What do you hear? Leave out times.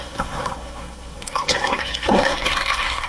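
Broth pouring from a pot through a fine mesh strainer into a glass jar, splashing and dripping.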